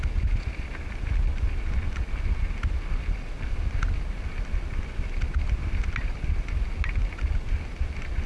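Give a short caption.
Mountain bike rolling along a dirt singletrack trail.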